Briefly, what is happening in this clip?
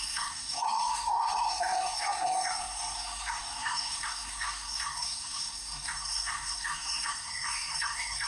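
Forest birdsong.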